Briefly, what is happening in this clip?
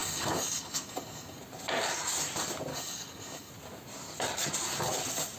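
Paper pages of a softcover colouring book being turned by hand: soft swishes and rustles of paper, several times.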